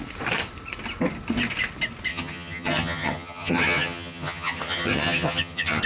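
Domestic hens clucking softly now and then, with a few short sharp knocks in between.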